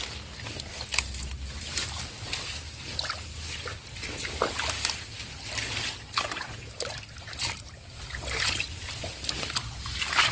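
Shallow muddy water in a half-drained fish pond sloshing, with irregular small splashes and trickles as it is stirred.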